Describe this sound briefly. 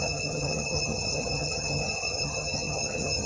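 Candy front-loading washing machine with its drum turning at speed: the motor gives a steady high whine over the low churning and sloshing of a very sudsy load.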